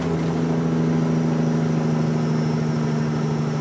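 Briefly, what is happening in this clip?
Semi truck's diesel engine running on the road, a steady drone that jumps to a new pitch several times.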